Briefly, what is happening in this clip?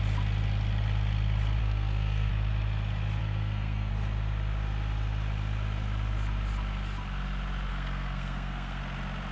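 Tractor's diesel engine running steadily as it pulls a laser land leveler across the field.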